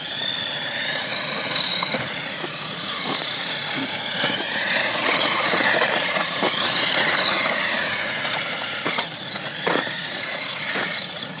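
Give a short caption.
Small electric RC car, a 1/18 Latrax Rally running on a 2-cell lipo, its motor and gearbox giving a high whine that rises and falls with the throttle as it drifts on tape-wrapped tyres.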